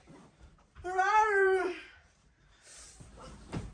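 A woman's long wordless exclamation, held for about a second on one pitch and dropping at the end. Near the end comes a soft thud as she flops onto a bed.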